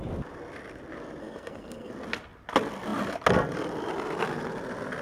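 Skateboard wheels rolling over rough asphalt, with two sharp clacks of the board less than a second apart near the middle before the rolling picks up again.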